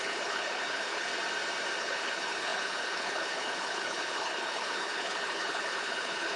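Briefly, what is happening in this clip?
Boeing 737-500's CFM56 jet engines at taxi idle, heard inside the cockpit.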